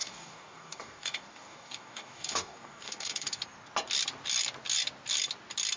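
Hand ratchet with a 13 mm socket clicking as it loosens a tight starter-motor mounting bolt. There are a few single clicks at first, then repeated quick runs of clicks in the second half.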